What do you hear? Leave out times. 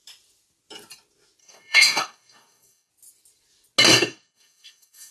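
Dishware being handled.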